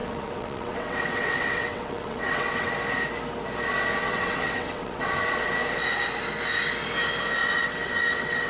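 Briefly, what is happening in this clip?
Bandsaw running, its blade rasping through a thick wooden board in a series of short cuts with brief pauses between them.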